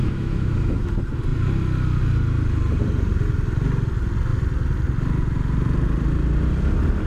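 Sport motorcycle's engine running steadily under way, mixed with heavy wind rumble on the microphone.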